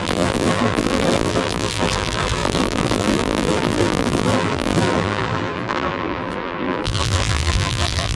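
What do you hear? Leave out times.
Aerial fireworks display.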